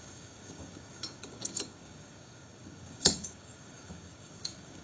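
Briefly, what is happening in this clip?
A few scattered small metallic clicks and clinks of a steel wrench and valve collets against a pitbike cylinder head as a valve spring is pressed down by hand and the collets are fitted.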